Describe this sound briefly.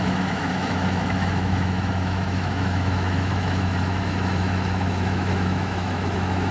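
Kubota DC70Plus rice combine harvester running steadily while it cuts and threshes rice: a constant engine drone with the hum of the working machinery.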